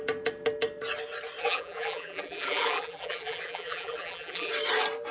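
A spoon stirring gravy in a pot to dissolve bouillon cubes: quick clinks against the pot in the first second, then uneven scraping and sloshing. A steady hum runs underneath.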